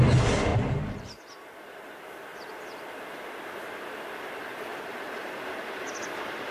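Diesel-hauled passenger train running, its noise cutting off sharply about a second in. A much quieter steady rumble and hiss of a train then follows, slowly growing louder, with a few faint high squeaks.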